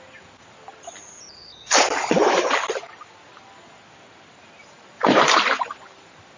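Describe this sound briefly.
Two splashes of small objects thrown by hand into still river water near the bank.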